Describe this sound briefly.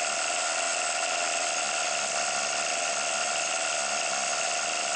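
The two-stroke glow (nitro) engine of a Tamiya TGX 1/8 RC car running steadily with its wheels spinning off the ground, a continuous high buzz.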